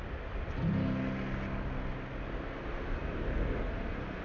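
Traffic noise: vehicle engines running with steady road noise, and a nearby engine's low note that comes in about a second in and fades after a second or so.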